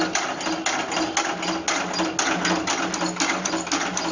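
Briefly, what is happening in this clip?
Automatic packing-clip making machine running.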